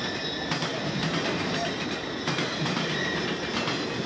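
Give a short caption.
Conrail TV-61 intermodal train, highway trailers on flatcars, rolling steadily past: a constant rumble with the clatter of many wheels clicking over the rail.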